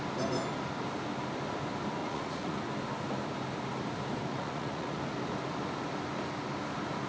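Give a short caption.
Inside a DART Kinki Sharyo light rail car while the train is running: a steady rumble of wheels and running gear with a constant low hum and a few short clicks.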